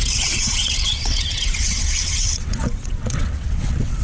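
A small hooked largemouth bass splashing and thrashing at the water's surface for about two and a half seconds, over a steady wind rumble on the microphone. A few light knocks follow as it comes up onto the bank.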